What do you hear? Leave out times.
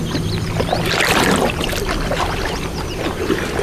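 Single-bladed paddle dipping and pulling through still water beside a small wooden canoe, with swishes and drips.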